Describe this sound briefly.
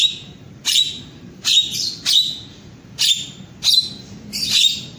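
A caged jalak (starling/myna) calling: about fifteen short, loud calls, singly and in quick pairs.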